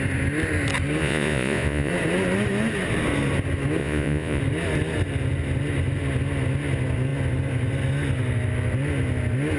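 Snowmobile engine running under throttle while riding over snow, its pitch wavering and gliding up and down as the throttle changes.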